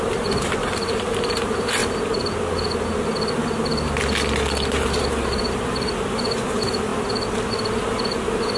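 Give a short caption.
Honey bees buzzing steadily around an open hive, with a few sharp clicks and scrapes scattered through as a hive tool works the wooden frames and boxes.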